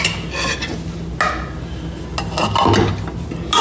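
A ladle knocking and scraping against the inside of a pressure cooker as it stirs through boiled chickpeas: a few separate clinks and clatters.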